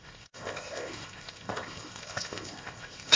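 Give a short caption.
Sliced garlic and shallots frying gently in oil in a wok, with a metal ladle stirring and clicking against the pan.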